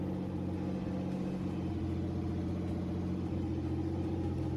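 Helicopter engine and rotor running steadily, a loud even drone with a fast, regular beat from the blades, heard from inside the closed cabin.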